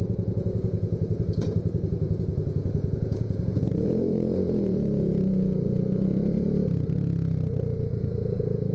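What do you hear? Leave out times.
Yamaha Factor 150's single-cylinder four-stroke engine running at a steady idle.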